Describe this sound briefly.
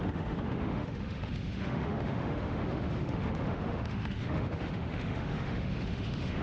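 Freefall wind rushing over a camera's microphone during a skydive: a loud, steady rumble of air.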